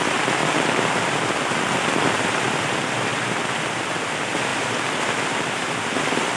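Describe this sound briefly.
Steady heavy rain pouring onto bamboo leaves and the leaf-littered ground.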